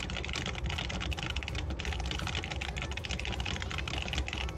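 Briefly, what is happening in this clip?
Das Keyboard X50Q mechanical keyboard with Gamma Zulu switches being touch-typed very fast, around 177 words a minute, giving a dense, unbroken clatter of keystrokes.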